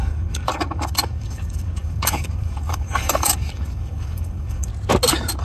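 Ratchet and socket clinking and clicking on the oil pan drain plug as it is worked loose: scattered sharp metallic clicks in small clusters.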